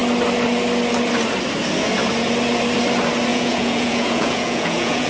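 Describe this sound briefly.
Forestry harvester's diesel engine running with a steady hum.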